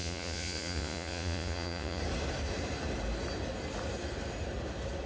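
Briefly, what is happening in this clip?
Tail end of a freight train's autorack cars rolling past on jointed rail.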